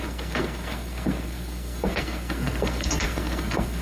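A man's footsteps across an office floor: a string of irregular light knocks and clicks, about one every half to one second, growing louder near the end.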